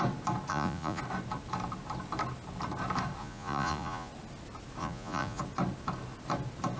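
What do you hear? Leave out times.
Lead screw being spun by hand as it threads through a nut block, giving irregular mechanical clicking and ticking that comes in spurts with short pauses between.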